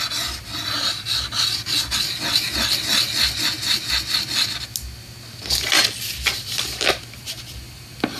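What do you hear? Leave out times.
Crayon scribbling back and forth on paper as a small circle is coloured in, in long stretches of steady scratchy rubbing.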